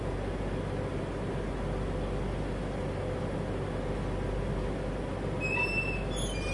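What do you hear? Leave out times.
Steady drone of a passenger ferry's engines heard on board during the crossing.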